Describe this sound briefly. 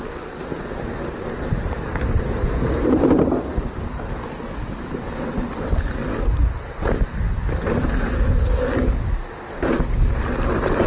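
Hardtail mountain bike ridden fast down a dirt trail, heard from a camera on the rider: steady wind noise and tyre rumble on dirt.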